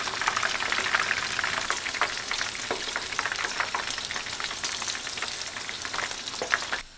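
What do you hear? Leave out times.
Gram-flour-coated marinated chicken pieces deep-frying in hot oil: a steady hiss with crackling pops.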